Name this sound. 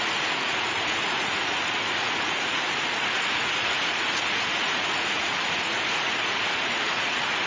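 rain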